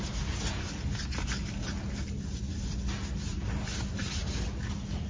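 Newsprint rubbed by hand across an inked copper etching plate, a soft papery rubbing in repeated short strokes. It is the final hand-wipe that takes the last surface ink off the plate before printing.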